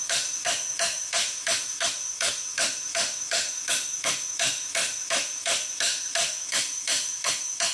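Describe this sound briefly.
Machete chopping a notch into a thick green bamboo pole.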